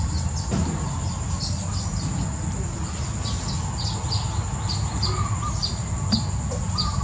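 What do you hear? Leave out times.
Small birds chirping, with rapid series of short high notes and repeated lower calls, over a steady high thin whine and a low background rumble.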